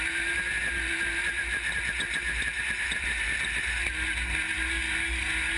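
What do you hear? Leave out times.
Off-road race buggy's engine running hard, its revs rising and falling as it drives along a dirt track, heard from a camera mounted on the car, with a steady rushing of wind and dirt over it.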